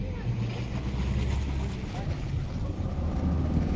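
Wind buffeting the phone microphone as a steady low rumble with hiss, with faint voices in the background.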